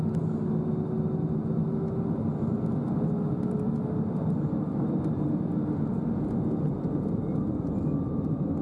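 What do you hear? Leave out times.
Cabin noise over the wing of an Airbus A320-214 as its CFM56-5B engines spool up for takeoff.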